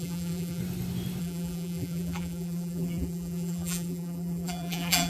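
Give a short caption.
Steel wire skimmer clinking lightly against a kadhai a few times as fried alu vadi are lifted out of the oil.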